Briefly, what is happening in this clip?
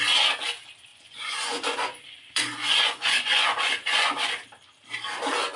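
Metal ladle scraping and stirring chicken pieces in thick masala in a steel kadai, in irregular bursts.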